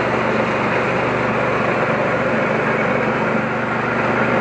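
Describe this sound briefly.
KD 580 WG Pro mini rice huller driven by its small engine, running steadily: a constant engine hum under a dense milling noise.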